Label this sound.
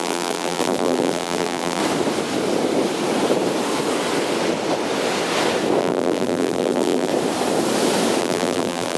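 ocean waves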